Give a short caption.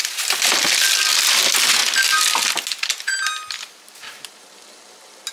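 Plastic bags and plastic-wrapped vegetables crinkling and rustling as they are handled in a refrigerator crisper drawer, in several loud stretches. Later comes a faint steady hum with light clicks and clinks.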